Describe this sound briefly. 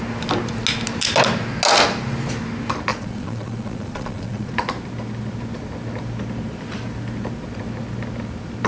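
Typing on a MacBook laptop keyboard: irregular key clicks.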